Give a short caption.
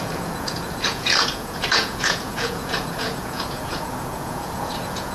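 Red fox eating from a bowl.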